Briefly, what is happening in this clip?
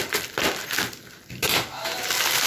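Bubble wrap crinkling as it is cut with scissors and pulled apart by hand.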